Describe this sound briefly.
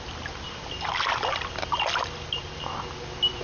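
A common carp thrashing in shallow water while held by hand.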